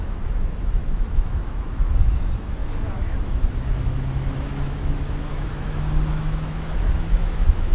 Soundscapes > Urban
Mumbai city - waves and traffic
Recorded this one afternoon in Mumbai, India as the waves crashed the stones on one side, and traffic continued with its rhythm on the other side. I moved my zoom h1n recorder 360 degrees to get in the soundscape of the city surrounded by sea.
ambience, city, field-recording, india, mumbai, people, sea, soundscape, traffic, waterbody